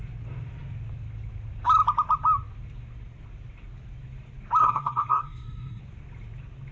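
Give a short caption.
Zebra dove (perkutut) cooing.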